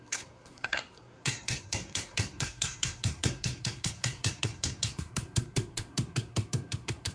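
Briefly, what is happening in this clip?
Hammer pounding coffee beans: a few separate blows.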